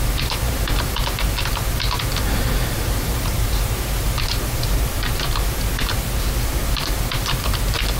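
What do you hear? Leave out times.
Typing on a computer keyboard.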